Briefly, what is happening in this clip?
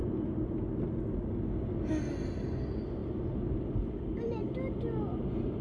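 Steady low rumble of a car's engine and tyres, heard from inside the cabin of a moving car.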